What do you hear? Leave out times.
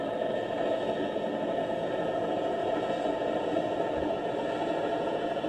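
Steady underwater noise picked up by a camera in a waterproof housing on the seabed: an even hum with no clear events, and a few faint low knocks.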